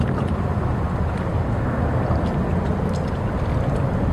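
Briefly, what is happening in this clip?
Steady low rumble of distant city and harbour ambience carried across the bay, with faint scattered ticks.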